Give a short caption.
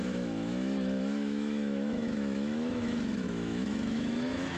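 2017 Husqvarna TE 250 two-stroke enduro engine revving up and falling back over and over under load as the bike labours up a steep, leaf-covered climb.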